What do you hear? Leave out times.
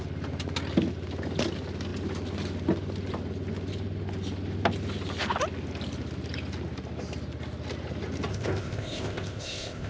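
ATV (four-wheeler) engine running steadily while riding over a rough forest trail, with a few sharp clicks and knocks along the way.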